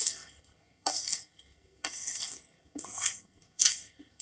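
A spoon scraping grated cauliflower off a paper plate into a glass bowl: a series of short, soft scrapes, about one a second.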